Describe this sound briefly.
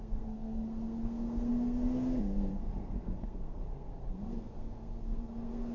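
BMW M2 G87's twin-turbo straight-six accelerating hard, its note climbing steadily in pitch.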